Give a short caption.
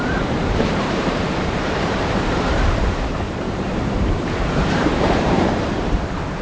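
Birds cawing in runs of short harsh calls, three bursts of about five, nine and three calls, over a steady rushing noise of wind and water.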